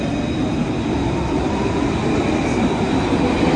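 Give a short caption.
Train running on the rails.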